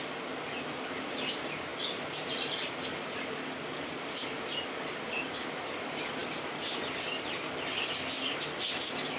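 Budgerigars chattering in short, high chirps that come in irregular clusters and grow busier near the end, over a steady low background hum.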